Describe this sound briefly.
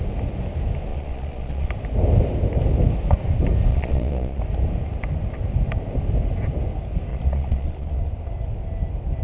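Wind buffeting the camera microphone in paraglider flight.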